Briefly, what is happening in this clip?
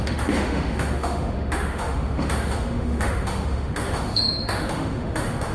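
A table tennis ball being served and rallied.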